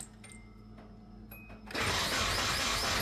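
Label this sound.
starter motor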